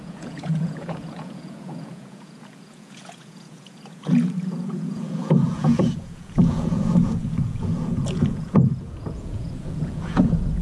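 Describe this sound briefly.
Wooden canoe being paddled: paddle strokes in the water with irregular knocks and a low rumble carried through the hull.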